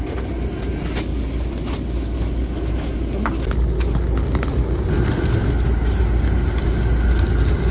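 Tomahawk steak sizzling on a wire grill over an open fire, with scattered sharp crackles from the fire and a low steady rumble underneath.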